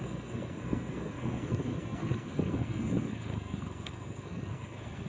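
Motorcycle riding over a rough, potholed dirt road: a steady engine hum under an uneven rumble and rattle as the bike jolts over the ruts, with a couple of sharp knocks.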